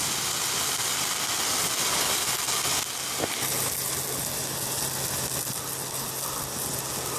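Burger patty sizzling in a cast-iron skillet over a campfire, a steady hiss. About two and a half seconds in it drops abruptly to a quieter hiss with a low steady hum.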